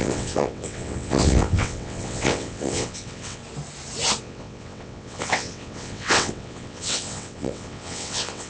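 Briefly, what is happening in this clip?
Wax-print cotton fabric being handled and laid out on a wooden table.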